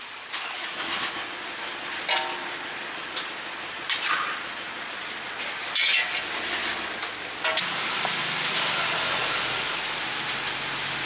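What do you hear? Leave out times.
A metal spatula scraping and knocking against a large metal wok as food is stir-fried.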